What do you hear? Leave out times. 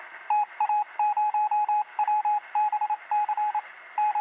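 Morse code beeps: a single tone keyed on and off in rapid dots and dashes over a steady hiss, with the narrow, tinny sound of a radio receiver.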